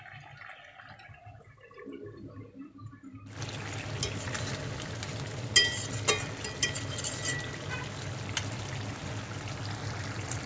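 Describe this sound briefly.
Curry bubbling as it simmers in an aluminium pan.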